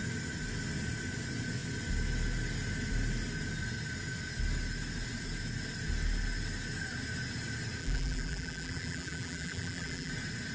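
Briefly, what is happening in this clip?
Air hissing through the valves of a hyperbaric decompression chamber.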